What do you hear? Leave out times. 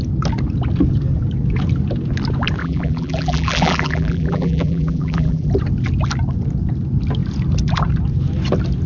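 Water lapping and slapping against the hull of a small open skiff, with scattered knocks and clicks from fishing rods and reels being worked.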